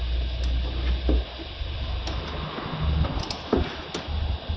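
Scattered clicks and knocks of hands handling plastic and metal parts inside the stripped rear door of a VW Polo 9N3, the sharpest knock near the end, over a steady low hum.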